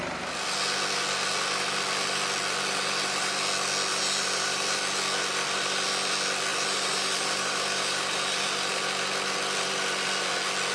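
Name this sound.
bench polisher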